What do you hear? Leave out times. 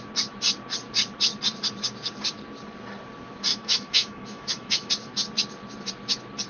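Soft pastel stick stroked quickly back and forth on paper.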